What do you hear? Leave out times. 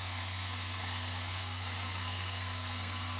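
C11 steam locomotive standing in steam with a steady low rumble and hiss.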